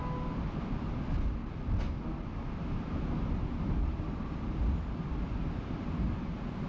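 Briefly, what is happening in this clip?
Melbourne tram running on its street tracks: a low rolling rumble with a steady electric whine.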